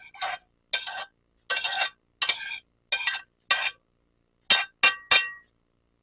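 Metal spoon scraping chopped tomato and cilantro off a ceramic plate into a glass bowl, in about seven short strokes. Three sharp clinks with a short ring follow as the spoon taps against the dishes, about four and a half seconds in.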